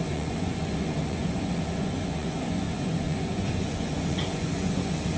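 Steady drone of industrial woodworking machinery and dust extraction running in a shop, an even noise with no distinct strikes or changes.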